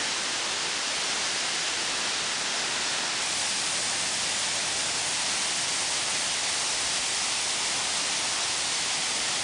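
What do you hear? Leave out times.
Waterfall's falling water rushing loudly and steadily.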